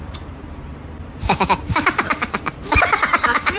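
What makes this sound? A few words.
crying voice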